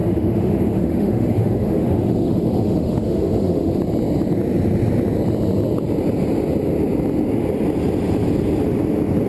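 Hot-air balloon propane burner firing in one long, steady, loud blast during hot inflation, heard close up and muffled.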